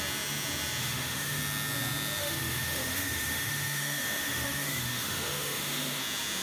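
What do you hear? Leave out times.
Cordless electric hair clippers running steadily while trimming short hair close at the back of the head.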